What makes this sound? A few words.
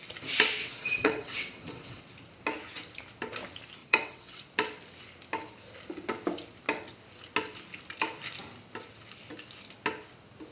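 spatula stirring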